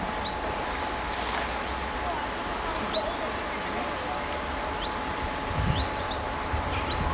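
Small songbirds calling in a conifer forest: short, high, curved chirps repeated every half second or so. A low rumble on the microphone comes about five and a half seconds in.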